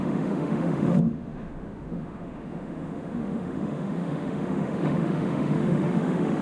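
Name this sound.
background noise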